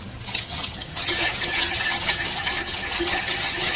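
A utensil stirring a liquid mixture of melted margarine, milk and sugar in a metal pot, scraping the pot in quick, even strokes. A few scattered strokes settle into a steady run about a second in.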